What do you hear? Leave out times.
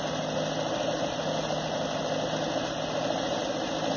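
Ford 601 Workmaster tractor's four-cylinder gasoline engine running steadily, throttled up a little above idle, after a full rebuild.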